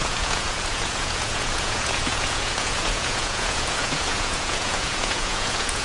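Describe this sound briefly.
Steady rain falling on grapevine leaves, with many separate drops ticking close by over an even hiss.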